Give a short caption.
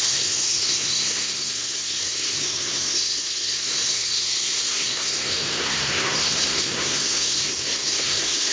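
Freight train's open-top coal cars rolling past: a steady rumble of steel wheels on rail, with high-pitched wheel squeal coming and going.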